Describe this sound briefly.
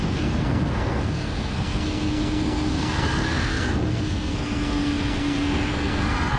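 Kawasaki Ninja 250R's parallel-twin engine, fitted with a WRX aftermarket exhaust, pulling hard under way: its pitch climbs repeatedly as it accelerates, with short breaks at the gear changes, over constant wind rush.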